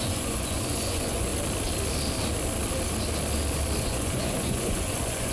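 KiHa 40 diesel railcar running at speed, heard from inside the passenger cabin: a steady low engine drone mixed with the rumble of the wheels on the track.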